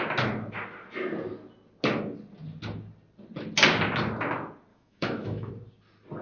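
Table football (foosball) in play: the ball is struck by the rod-mounted players and knocks off the table. Sharp knocks come about every second and a half, each fading out over about a second.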